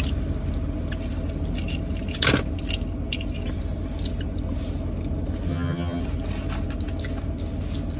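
Steady low hum inside a car cabin with the engine running, overlaid with paper wrapper crinkling and scattered small clicks as a sandwich is unwrapped; one sharper click about two and a half seconds in.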